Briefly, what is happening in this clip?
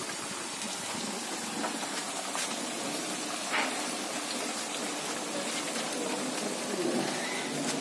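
Batuk (black-lentil doughnut rings) frying in a wok of hot oil over a wood fire.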